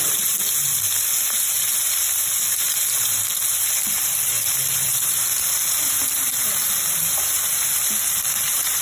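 Chopped onions and green chillies frying in hot ghee with cumin seeds in a non-stick pan: a steady sizzle.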